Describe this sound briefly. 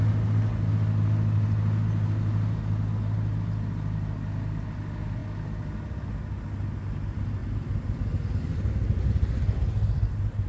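Engine of a homemade truck running under way.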